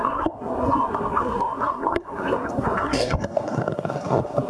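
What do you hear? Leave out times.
A Dobermann paddling in a pool, heard through an underwater microphone: a steady muffled churning and gurgling of water.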